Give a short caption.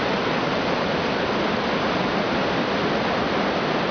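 The cascades of Iguazu Falls pouring down close by: a steady, unbroken rush of falling water with no change in level.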